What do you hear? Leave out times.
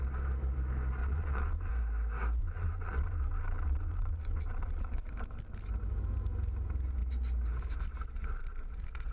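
ATV engine running steadily while riding a gravel trail, heard close from the machine's front end, with occasional knocks and rattles from bumps.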